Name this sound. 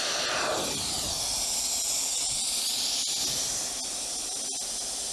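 plasma cutter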